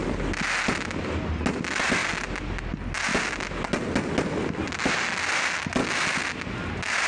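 Aerial fireworks display: a rapid series of bangs from launching and bursting shells, with short rushes of hiss about once a second.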